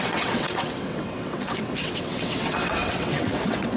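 Paper receipts and a service-book wallet being handled: a string of light rustles and sharp taps, with the wallet picked up near the end.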